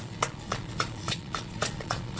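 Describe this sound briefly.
Oracle cards being shuffled by hand.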